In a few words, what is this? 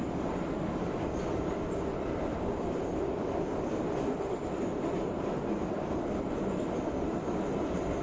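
subway train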